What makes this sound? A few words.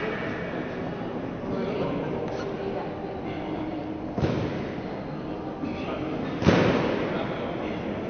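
thud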